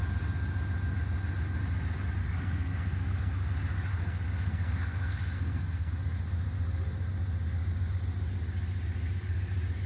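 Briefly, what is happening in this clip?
Amtrak passenger train starting to pull out of a station: a steady low rumble of the diesel locomotives with the cars beginning to roll.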